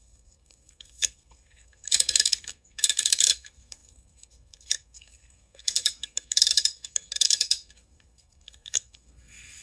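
Billings S-1410 Vitalloy 1/2-inch-drive ratchet clicking as it is turned: five quick runs of rapid pawl clicks, two close together and then three more a couple of seconds later.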